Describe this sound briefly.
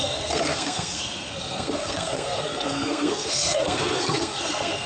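Reely Free Men electric 1:10 scale RC rock crawler picking its way over loose stones: its motor and drivetrain run under a varying rumble, with scattered knocks and clatter of tyres and chassis on rock.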